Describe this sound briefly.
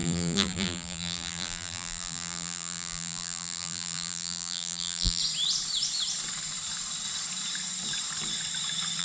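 Insects chirring in one steady, high, even tone over faint water noise.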